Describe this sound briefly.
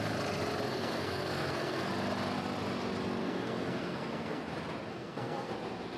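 Several police motorcycles' engines pulling away from a standstill one after another.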